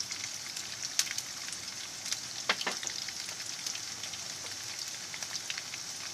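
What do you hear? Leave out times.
A freshly added batch of potato sticks frying in oil in a frying pan: a dense sizzle with many small crackles and pops that slowly grows quieter.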